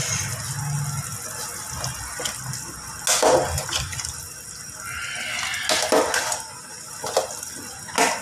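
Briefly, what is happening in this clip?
Cooking at a steel stockpot: a string of clinks, knocks and splashes as winter melon pieces go into chicken broth and a plastic ladle stirs the soup.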